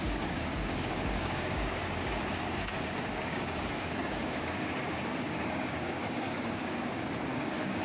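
Dasmesh 912 combine harvester running steadily while it cuts and threshes dry paddy. The engine and harvesting machinery make a continuous loud mechanical noise that holds even throughout.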